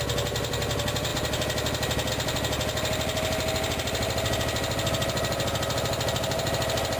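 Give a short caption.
Small generator engine running on wood-gas (syngas) from a wood-pellet gasifier.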